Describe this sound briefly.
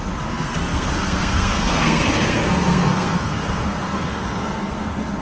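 A motor vehicle passing along the street.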